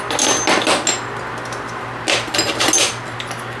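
Stainless steel baffles of a Thunderbeast Takedown 22 rimfire suppressor clinking as they are twisted apart and handled. Two clusters of sharp metallic clicks with brief ringing, about half a second in and again about two and a half seconds in.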